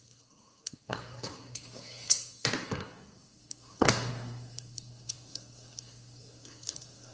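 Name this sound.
adhesive tape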